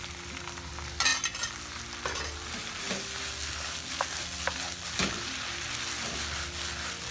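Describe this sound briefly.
Blanched lettuce and garlic sizzling in a frying pan over high heat as the seasoning sauce cooks in, stirred with a wooden spatula. There are several sharp knocks as the food is stirred and the pan tossed.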